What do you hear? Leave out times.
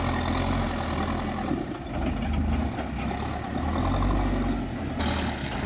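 Manitou TLB 844S backhoe loader's diesel engine running, its speed rising and falling several times as the loader works, with a couple of sharp knocks.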